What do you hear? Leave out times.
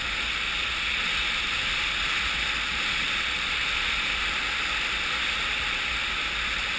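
Wind rushing past a camera on a paraglider in flight: a steady hiss over a low rumble.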